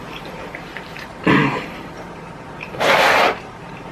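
A man's throat and breath noises while eating: a short throat-clearing sound about one and a half seconds in, then a half-second forceful breath of air about three seconds in.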